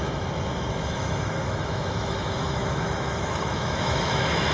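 Airbus A319 airliner's jet engines running as it moves down the runway for takeoff: a steady rumbling roar with faint steady tones, growing slightly louder toward the end.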